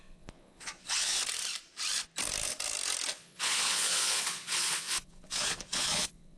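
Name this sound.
power tool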